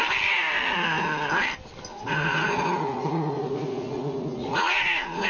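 Cats growling and yowling in a fight: long, wavering drawn-out cries with louder swells about a second in and again near the end.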